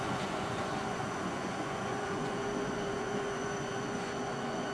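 1990 SMTW H163 plain cylindrical grinder running under power, with its hydraulic table traverse and pick feed working. It makes a steady mechanical hum with one constant mid-pitched tone and faint high whines.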